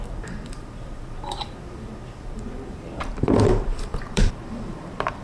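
A utensil scraping blueberry jam out for a topping: a short scrape about three and a half seconds in, then a sharp click about a second later and a lighter one near the end, with soft handling ticks between.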